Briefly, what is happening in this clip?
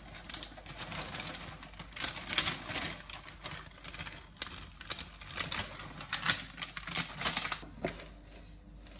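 Kitchen handling sounds: scattered light clicks and taps of food and utensils against a metal baking tray, over a low steady hum.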